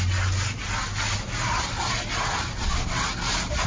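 Foam sponge float rubbing back and forth over a brick wall coated in wet white stucco: repeated scrubbing strokes of foam on rough masonry, smearing the stucco into the grout joints for a German schmear finish.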